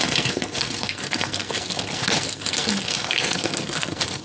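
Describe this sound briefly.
A plastic bag of frozen cut green beans crinkling as it is shaken and squeezed, with the frozen beans tumbling out into a bowl in uneven gushes of small clicks.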